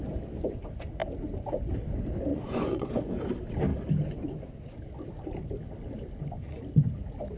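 Sea water lapping against the hull of a small drifting fishing boat, with a few light knocks on board, the loudest about two and a half seconds in.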